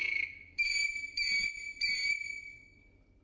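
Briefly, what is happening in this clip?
Common hill myna calling.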